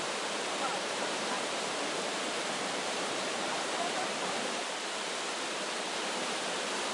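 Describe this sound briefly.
Waterfall rushing steadily over rocks, a full-flowing cascade of white water.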